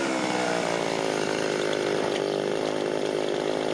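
A 2.5 HP two-stroke chainsaw engine running at high revs, its pitch held nearly steady.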